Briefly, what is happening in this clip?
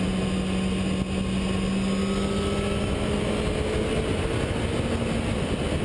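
Motorcycle engine running at speed.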